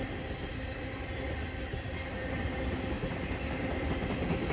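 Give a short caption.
Tank cars of a freight oil train rolling past: a steady rumble of steel wheels on the rails with clickety-clack and steady squealing tones from the wheels.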